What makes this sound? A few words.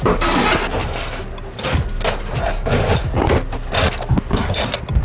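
car wheel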